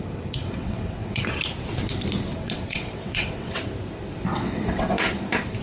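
Sharp metal clicks and taps of Leatherman multitools being handled, the stainless handles swung open into pliers. About ten separate clicks are scattered through, the loudest about four and a half seconds in.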